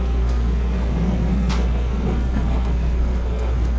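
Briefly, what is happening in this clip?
Running noise inside the carriage of a JR West 221 series electric train: a steady low rumble of wheels on rail.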